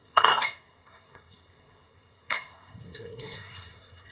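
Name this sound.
liquid pouring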